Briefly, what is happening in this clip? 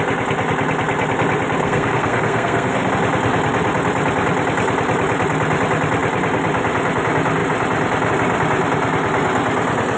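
Eicher tractor's diesel engine running hard as the tractor drives fast along a road, a loud, steady, rapid chugging beat with no change in pace.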